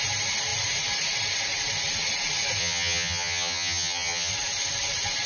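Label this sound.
water tap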